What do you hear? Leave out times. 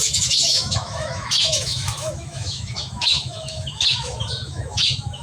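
A small songbird, the kind called pipit in the Philippines, singing in the treetops.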